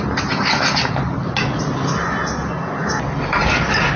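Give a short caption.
Steel spoon stirring and scraping a thick gram-flour and lemon-juice paste in a plastic bowl, making irregular clicks and scrapes.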